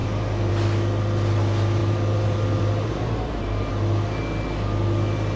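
Cat 301.7D mini excavator's diesel engine running steadily, a constant low drone, with faint higher whining tones from the machine coming and going in the second half.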